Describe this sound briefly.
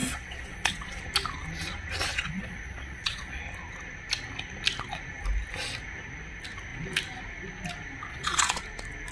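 Close-up chewing and crunching of a mouthful of rice and cooked wood larvae, with frequent small crunches and mouth clicks.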